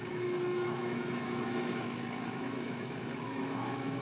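Live metallic-hardcore band playing loud, heavily distorted electric guitars and bass in a droning, sustained passage with no vocals. One held note gives way to a lower one about a second in.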